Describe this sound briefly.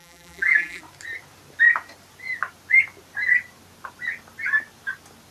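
Young turkeys (four-month-old poults) peeping.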